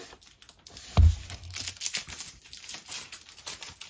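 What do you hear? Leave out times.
Cardboard poster tube being opened.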